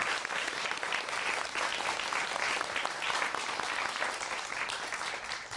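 A room full of people applauding, many hands clapping steadily for about six seconds.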